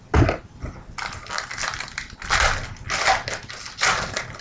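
Foil trading-card pack wrappers crinkling and tearing as packs are ripped open by hand, in about five short bursts.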